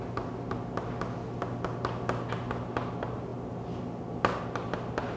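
Chalk tapping and scratching on a blackboard while figures are written: a string of short clicks, with a sharper knock about four and a half seconds in.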